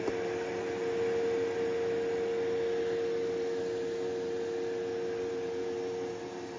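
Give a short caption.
Bissell PowerForce Bagged upright vacuum cleaner running on a rug. A steady motor hum holds one constant tone.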